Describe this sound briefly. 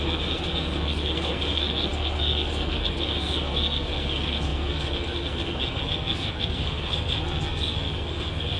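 Cab noise of a Mercedes truck on the move: a steady low engine drone under road noise, with a high, fluttering hiss over it.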